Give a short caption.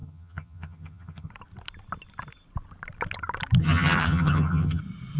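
Scuba diver breathing underwater through a regulator.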